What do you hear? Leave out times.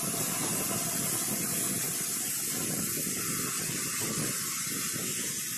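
CNC gantry plasma torch cutting steel plate: a loud, steady hiss from the cutting arc.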